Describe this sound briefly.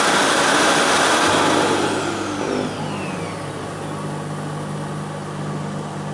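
Deebot X1 Omni base station's auto-empty suction motor running with a loud, even rush as it sucks the dust from the robot's dust compartment into the station's dust bag.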